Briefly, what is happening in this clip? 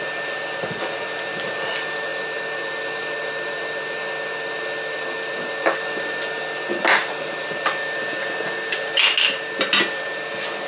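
Light metallic clicks and taps from soldering work at a bench: the iron and hand tools touching the board and parts.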